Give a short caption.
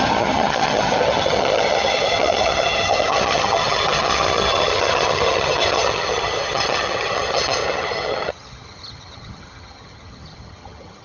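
KiHa 100 series diesel railcar crossing a girder railway bridge.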